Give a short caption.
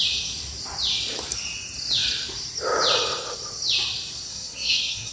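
Cicadas in a teak forest calling in a high, pulsing chorus.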